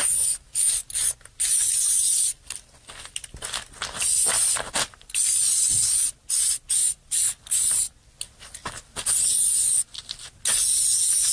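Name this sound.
spray can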